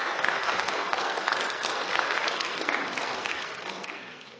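Audience applauding, a dense clatter of many hands that dies away near the end.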